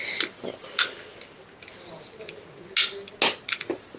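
Sharp plastic clicks and snaps from a toy spud gun being worked and fired: one click about a second in, then the two loudest snaps near the three-second mark less than half a second apart, followed by a few small rattling clicks.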